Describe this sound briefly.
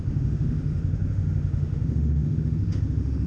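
Motorcycle engine running at a steady, even speed, heard close up from the bike, with a few faint clicks.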